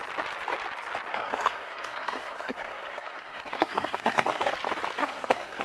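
Bicycle rolling along a road: a steady hiss of tyres and moving air with many small irregular clicks and rattles, busier about two-thirds of the way through.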